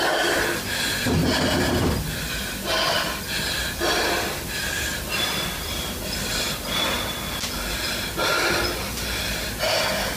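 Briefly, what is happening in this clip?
A woman breathing hard through her mouth, out of breath from seated arm exercises.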